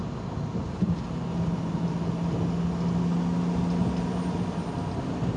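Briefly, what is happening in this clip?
Semi truck driving at highway speed, heard from inside the cab: the steady drone of its diesel engine over a constant low rumble of road and wind noise.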